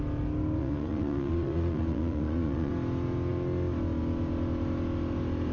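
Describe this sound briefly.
1967 Camaro drag car's engine heard from inside the cabin on a drag pass.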